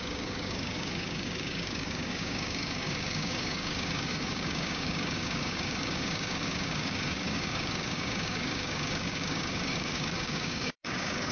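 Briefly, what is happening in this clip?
Ford Fusion's 2.0 EcoBoost turbocharged four-cylinder engine idling steadily.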